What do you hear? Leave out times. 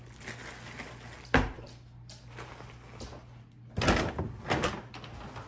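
Bags of seafood boil being unpacked from a paper takeout bag and set on a wooden table: crinkly plastic and paper rustling.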